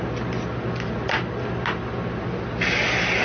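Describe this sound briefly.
Metal tongs clicking a few times against the paper cup and steel plate.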